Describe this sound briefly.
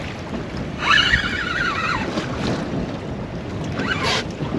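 Wind on the microphone and choppy sea water around a small inflatable boat.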